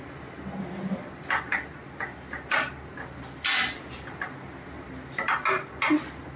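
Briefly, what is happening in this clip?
Metal spoons clinking and scraping against small glasses and a plate, with knocks from a wooden rolling pin pressing crushed Oreo down inside a shot glass. Irregular taps and clinks.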